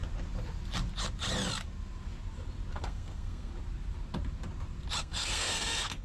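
Cordless power driver with a quarter-inch nut-driver bit backing out sheet-metal screws from a fan coil unit's cover: a couple of short spins about one to one and a half seconds in, then a longer run of about a second near the end, its motor whining.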